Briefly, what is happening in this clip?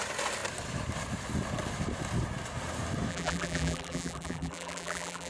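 Car on a test track.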